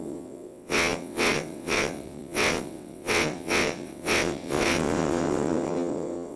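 Airsoft guns firing at close range in a small room: about nine sharp, loud shots at irregular half-second intervals. In the middle a louder noisy rush lasts about a second and a half and fades before the shots resume.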